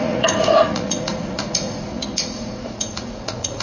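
Kitchen knife slicing a soft peeled avocado on a cutting board, the blade tapping the board in a handful of irregular light taps.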